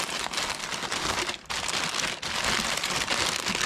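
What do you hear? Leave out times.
Sheets of packing paper rustling and crinkling as they are handled and crumpled inside a cardboard box, a dense crackle broken by a couple of brief pauses.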